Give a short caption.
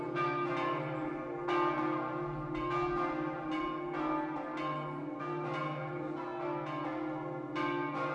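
Church bells in a campanile ringing the midday peal.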